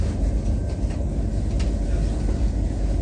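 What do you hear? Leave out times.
Steady low rumble of a passenger train running, heard from inside the carriage, with a faint thin whine over it and a few light clicks.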